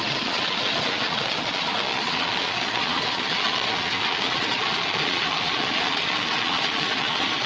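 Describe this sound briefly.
Automatic rice washing machine running with a steady, noisy rush while wet rice pours from its stainless steel discharge pipe into a tub.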